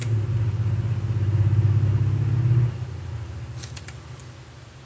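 A low hum from an unseen machine, louder for the first three seconds and then fading away. Near the end come a few light clicks as the lure is set into its metal clamp holder.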